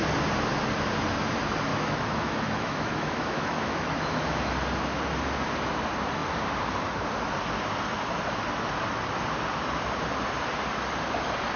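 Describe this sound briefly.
Steady distant city traffic noise, an even hiss with no single event standing out.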